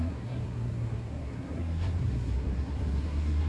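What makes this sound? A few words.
crane engine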